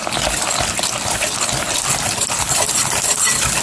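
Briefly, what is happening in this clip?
Flour and almond flour rubbed by hand through a fine stainless-steel mesh sieve.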